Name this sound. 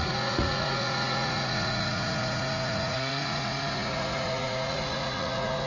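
motor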